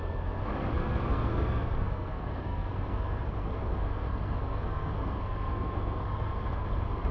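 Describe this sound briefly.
Microlight aircraft's engine and propeller running steadily with a deep, even hum, heard from inside the open-frame cockpit.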